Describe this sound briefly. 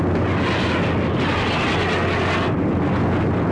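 Lifeboat at sea: a loud, steady engine drone under rushing wind and water noise.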